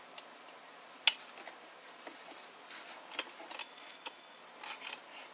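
Scattered light clicks and ticks, with one sharp, loud click about a second in and a quick cluster of clicks just before six seconds.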